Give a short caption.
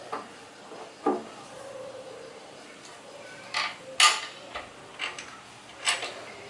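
Hand work on a motorcycle's fuel tank and frame: irregular metal clicks, taps and knocks as parts are handled and fitted.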